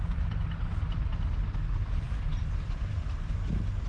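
AEC Matador's 7.7-litre six-cylinder diesel engine idling with a steady low rumble and rapid knock.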